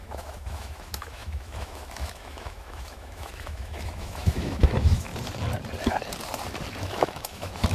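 Footsteps crunching through dry fallen leaves and brush, with a few louder thumps and snaps about halfway through and near the end, over a low rumble of camera handling.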